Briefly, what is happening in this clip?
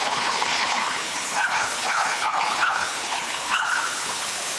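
Road traffic on a city street: cars passing.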